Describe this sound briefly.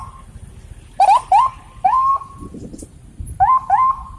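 Police vehicle siren giving short rising whoops, mostly in pairs, about ten in all, each sweeping up and holding briefly. The low running of motorcycle and car engines lies underneath.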